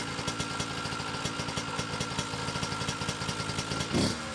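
Honda CR80 single-cylinder two-stroke engine idling with a rapid, even popping, then a short throttle blip about four seconds in. The idle sags when the clutch is let out in gear and picks up when revved, which the owner suspects is a vacuum leak.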